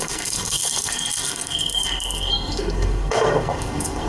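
Roasted dry red chillies, garlic cloves and coriander and cumin seeds sliding and pattering out of a nonstick frying pan onto a ceramic plate, with one louder knock a little after three seconds.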